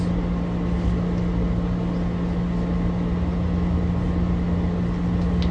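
Steady machine hum with a constant low tone and an even hiss, with a faint click near the end.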